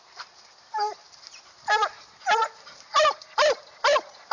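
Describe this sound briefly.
Young black-and-tan coonhound barking repeatedly at a caged raccoon.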